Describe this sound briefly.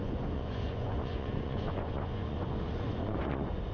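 Motorbike engine running steadily on the move, with wind buffeting the camera microphone.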